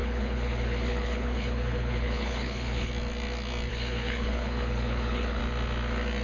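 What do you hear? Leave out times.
Electric buffing machine running steadily at about 3,400 RPM, a steady motor hum, while a wooden picture frame is held with a light touch against its soft cloth buffing wheel.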